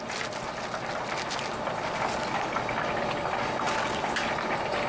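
Hot frying oil crackling and bubbling steadily, over a faint steady hum, with a few sharper clicks from metal tongs handling the fried fish.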